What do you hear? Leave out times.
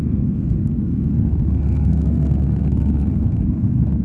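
Steady, loud rumble of a Boeing 737-800's CFM56-7B turbofans at takeoff thrust, heard from inside the cabin over the wing during the takeoff and initial climb.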